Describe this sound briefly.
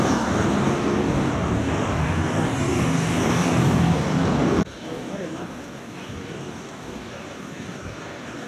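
City street ambience: road traffic with people talking nearby.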